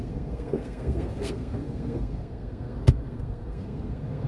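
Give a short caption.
Sonny's car wash tunnel running, heard from inside a car: a low steady rumble.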